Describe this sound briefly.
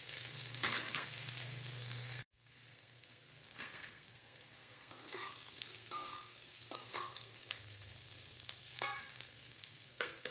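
Oil sizzling in a metal wok as fried tempe cubes are tipped onto onion and chili.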